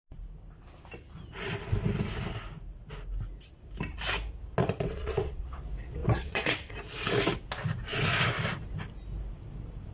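A ceramic plate and kitchen utensils being handled on a countertop and slate board: two stretches of scraping rubs and several sharp knocks as things are slid and set down.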